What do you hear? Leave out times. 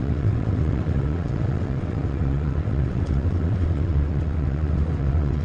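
Steady driving noise of a car on the move, heard from inside the cabin: a constant low drone of engine and tyre noise with no changes.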